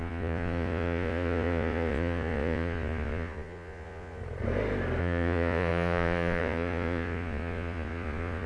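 BMW GS adventure motorcycle engine running at low speed on rough ground, its revs rising and falling slowly. It eases off for about a second just over three seconds in.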